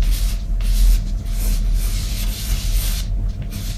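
Graphite pencil sketching light strokes on watercolour paper: a run of short, soft scratches, about two a second, with a brief pause near the end.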